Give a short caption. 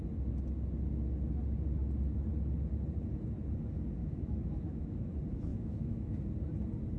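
Steady low rumble of engine and airflow noise heard inside an airliner cabin on its approach to landing.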